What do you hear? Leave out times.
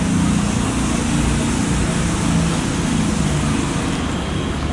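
A steady, engine-like hum with a hiss over it.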